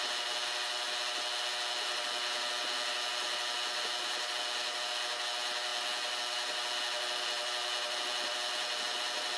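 Milling machine spindle running steadily with a 1.5 mm four-flute carbide end mill cutting a 1 mm deep pocket in metal, a steady hiss with a faint hum underneath.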